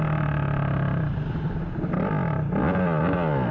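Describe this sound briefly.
Racing motorcycle engine running at a steady pitch.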